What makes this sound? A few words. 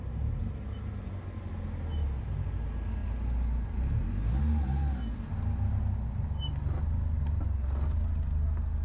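car engine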